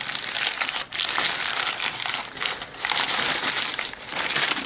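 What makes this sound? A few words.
paper wrapper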